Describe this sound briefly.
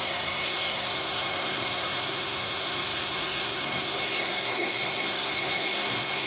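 Vacuum cleaner running steadily: a constant motor whine over a rush of air drawn in through the hose.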